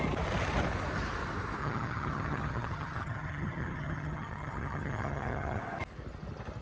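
Motorcycle being ridden along a road: a low engine and road rumble under wind buffeting the microphone. The sound drops and changes abruptly about five and a half seconds in.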